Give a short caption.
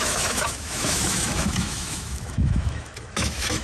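Plastic bags and trash rustling and crinkling as gloved hands dig through a packed dumpster, with a few dull thumps as bags and cardboard are shoved aside.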